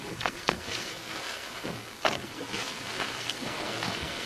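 Steady wind and sea noise aboard a boat, with a few light knocks, the loudest about two seconds in.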